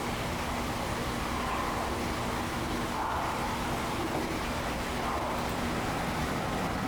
Ln., Sec., Zhongyang N. Rd., Beitou Dist - Late at night
Late at night, Mew, Household washing machine next door sound, Traffic Sound, Zoom H6 M/S